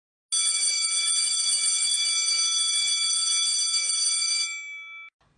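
Electric school bell ringing steadily for about four seconds, then cutting off.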